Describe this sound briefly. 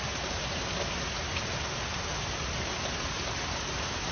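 Steady rain during a storm, with a low rumble underneath.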